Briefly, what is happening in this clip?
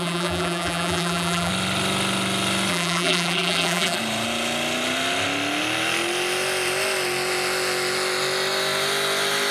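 Modified pulling tractor engines at full throttle, under load from a weight-transfer sled. The first engine's pitch climbs as it launches.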